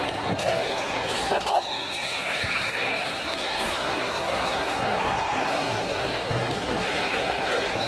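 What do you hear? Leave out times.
Basketball game sounds in a gym: balls bouncing on the hardwood court among a steady hubbub of players' and spectators' voices.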